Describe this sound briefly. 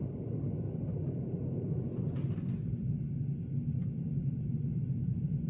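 Gas burner of a home-made foundry furnace running with a steady low rumble while a crucible of metal melts.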